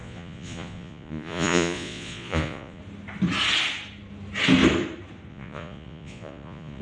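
Short bursts of pesticide spray from a hand-pump sprayer, hissing and clattering four times over a steady low hum.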